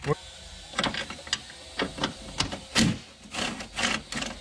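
Hand ratchet wrench clicking in short, irregular runs, with knocks of the tool against the metal headlight bracket, as the headlight assembly is unbolted.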